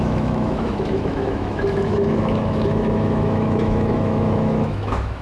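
Liquid filling machine's pump running steadily as it dispenses a preset 175 ml dose of dyed water through its nozzle into a plastic bottle, with liquid pouring into the bottle. The pump cuts off about four and a half seconds in, when the dose is complete.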